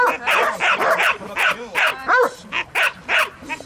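A young Doberman barking in quick repeated barks, about two a second, at a trainer teasing it with a rag bite tug during early bite training.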